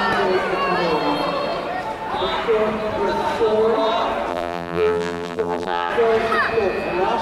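Mostly speech: a man's voice announcing over a public-address system, with other voices in the hall.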